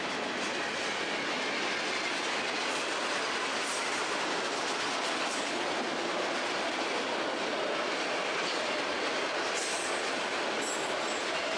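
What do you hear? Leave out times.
Freight train cars rolling past.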